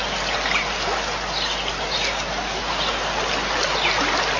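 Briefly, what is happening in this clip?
A dense chorus of many frogs calling at once: a continuous loud wash of short, overlapping calls over a steady low hum.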